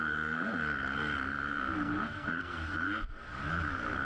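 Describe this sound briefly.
Yamaha YZ250F's 250 cc four-stroke single-cylinder engine, heard from a helmet-mounted camera, revving up and dropping back again and again as the rider accelerates, shifts and rolls off around a motocross track.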